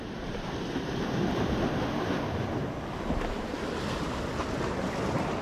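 Sea waves breaking and washing against the boulders of a rock breakwater, with wind rumbling on the microphone.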